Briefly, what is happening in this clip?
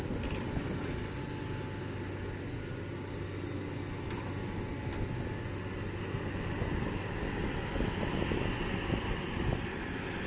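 Sumitomo 350 hydraulic excavator's diesel engine running steadily under load through its dig-and-dump cycle as it loads soil into a dump truck.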